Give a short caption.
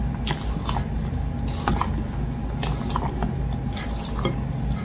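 Silicone spatula folding whipped egg whites into egg-yolk sponge-cake batter in a glass bowl.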